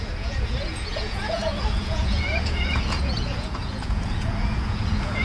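Outdoor ambience at a sports field: an uneven low rumble of wind on the microphone, with faint distant voices and a few short bird chirps.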